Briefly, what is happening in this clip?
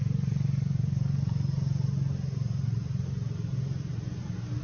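An engine running steadily, a low even hum that holds without revving.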